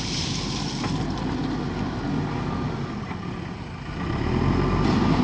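JCB 4DX backhoe loader's diesel engine running, with gravel pouring out of the front loader bucket at the start. About four and a half seconds in, the engine revs up and gets louder under load.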